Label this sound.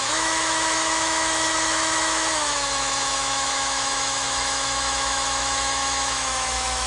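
electric motor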